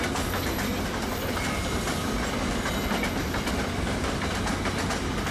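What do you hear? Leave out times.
NJ Transit commuter train pulling in.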